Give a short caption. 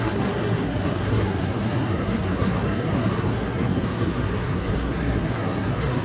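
Steady rumble of a vintage-style streetcar heard from inside the car.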